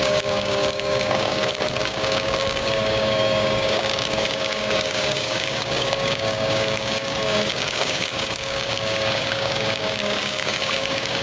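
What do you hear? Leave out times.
Upright bagless vacuum cleaner running with a steady motor whine while it sucks up paper confetti from carpet, the pieces crackling continuously as they go up the nozzle: the crunch of the mix being vacuumed.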